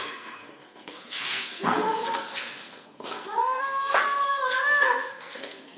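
Scattered knocks and scrapes from hand work at a wall-mounted electrical box. From about three and a half seconds in, a long wavering, whining call lasting about two seconds sounds in the background.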